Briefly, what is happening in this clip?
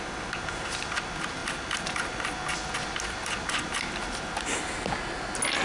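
Light, irregular clicks and taps of cable leads and terminals being handled and fitted onto a battery's wing-nut terminal posts, over a steady low room hum.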